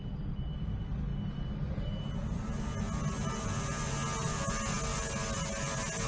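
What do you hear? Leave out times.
Ultrasonic cleaning tank running, a harsh buzzing hiss with a few steady whining tones from cavitation in the water.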